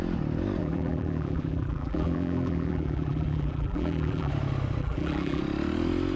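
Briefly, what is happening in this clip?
Dirt bike engine, heard close up from the bike itself, revving up and down as the throttle is opened and closed while riding. Its pitch rises and falls again and again through the stretch.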